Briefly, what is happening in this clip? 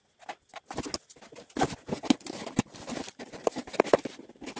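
A cardboard parcel being torn open and unpacked by hand.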